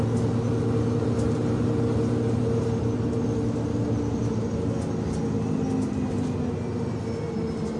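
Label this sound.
transit vehicle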